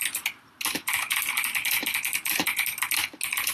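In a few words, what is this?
mechanical keyboard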